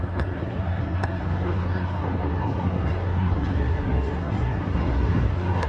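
Steady low rumble of idling diesel commuter trains in an enclosed train shed, with a few sharp ticks from footsteps on stairs.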